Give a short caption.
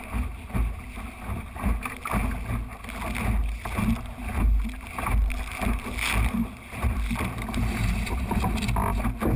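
Wind buffeting the microphone of a camera mounted on a small sailing dinghy, with water rushing and splashing along the hull as the boat sails. The wind on the microphone comes and goes in uneven gusts.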